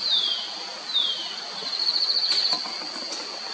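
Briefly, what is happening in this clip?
Steady high-pitched insect drone.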